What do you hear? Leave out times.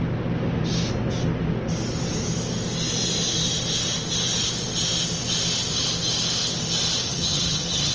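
Gravity-feed airbrush with a 0.5 mm fluid nozzle spraying a coat of flake paint: a couple of short puffs of air.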